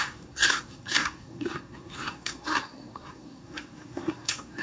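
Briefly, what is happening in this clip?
Person chewing crunchy food close to the microphone.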